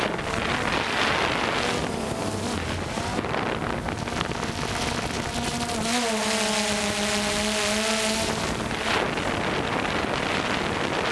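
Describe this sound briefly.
Multirotor drone's motors and propellers buzzing in flight, picked up by its onboard camera, the pitch wobbling up and down as the motors adjust.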